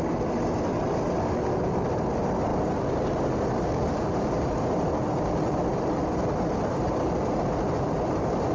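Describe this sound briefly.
Car engine under hard acceleration from a standing start, heard from inside the cabin.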